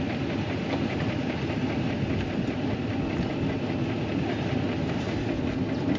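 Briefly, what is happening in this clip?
Truck engine idling steadily, a low even rumble.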